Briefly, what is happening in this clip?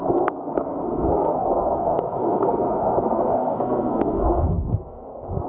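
Muffled water noise heard underwater just below the surface: steady sloshing and bubbling.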